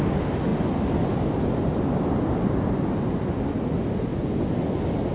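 Heavy ocean surf breaking on a sand beach: a steady low rumble with no single wave standing out.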